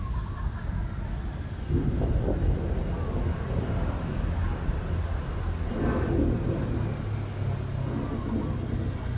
Soundscapes > Other
Âm Thanh Trưa Xung Quanh Đình Bình Phú - Sound around Đình Bình Phú
Sound around Đình Bình Phú. Record use iPhone 7 Plus smart phone 2025.10.14 14:55
nature, noon, environment